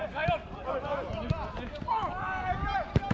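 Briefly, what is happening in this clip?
Players calling out to each other during a small-sided football match, with the thuds of a football being kicked several times.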